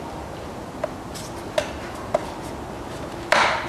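A few sharp clicks as the oil filler cap on the Ecotec engine is screwed shut after the oil top-up, the loudest about three and a half seconds in.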